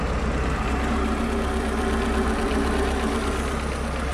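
MerCruiser 140 inline four-cylinder marine engine idling steadily just after starting.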